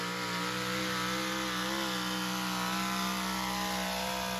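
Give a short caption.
Pulling tractor engine at full power.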